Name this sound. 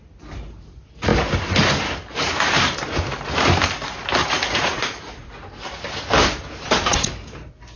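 packing paper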